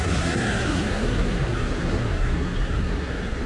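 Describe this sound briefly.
Street traffic.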